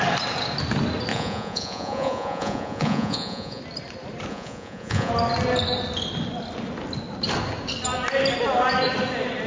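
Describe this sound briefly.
Basketball game in a gym hall: shouting voices of players, coaches and spectators over a ball bouncing on the hardwood court.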